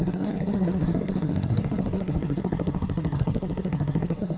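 Norton 16H's single-cylinder side-valve engine running steadily in bottom gear, with an even, rapid beat.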